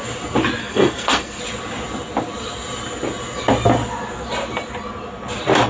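Scattered short knocks and clinks from a utensil working in a cooking pot and things being set down on a table, about seven in all, the loudest about a second in and near the end.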